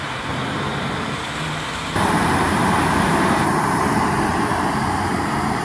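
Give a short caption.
Two MAPP gas torches running steadily, their flames hissing into a small crucible melting furnace.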